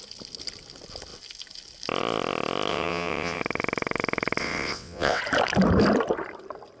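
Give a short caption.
Underwater water noise at a snorkeler's camera.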